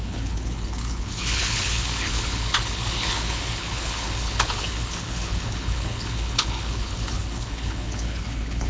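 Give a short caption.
Floured pork chops frying in hot olive oil in a pan.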